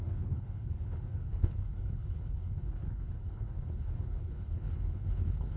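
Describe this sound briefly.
Steady road and engine rumble inside a moving car's cabin.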